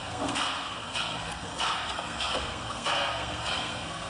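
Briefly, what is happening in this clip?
Plastic wiring connectors and harness being handled behind a car's dash radio: irregular scraping and rustling with a few small clicks as the connector locks are gripped and released, over a steady low hum.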